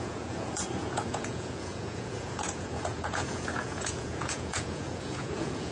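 Scattered light clicks and taps from a Nikon D600 DSLR body being handled, its buttons and controls pressed one after another, the sharpest click about four and a half seconds in.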